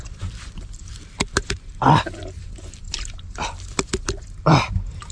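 Hands digging into wet mud under a cracked, dried-out crust: short wet squelches and sharp clicks of mud, two quick runs of three clicks about one and a half seconds in and again about four seconds in.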